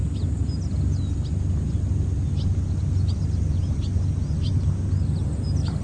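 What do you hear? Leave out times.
Cats eating wet food, with scattered small, sharp wet clicks of chewing and licking over a steady low hum.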